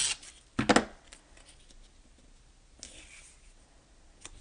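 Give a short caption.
Cardstock strips sliding and rubbing against a paper scrapbook page as they are laid down and pressed into place: a few short scraping rubs.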